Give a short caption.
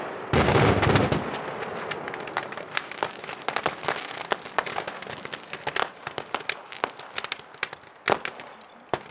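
About 20 kg of category IV fireworks going off inside a car's cargo area.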